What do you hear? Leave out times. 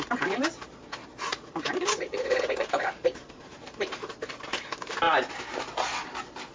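A small, thin cardboard box being folded and fitted together by hand: scattered scrapes, creases and short taps of cardboard, with a woman's low murmuring and vocal noises between them.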